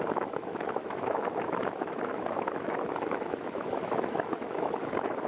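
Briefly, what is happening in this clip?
Ventisol New 50 cm wall fan running at top speed with a Ventisol Turbo 6 blade: a steady rush of moving air with a flickering blade noise, the kind of turboprop-like sound this blade design is known to make.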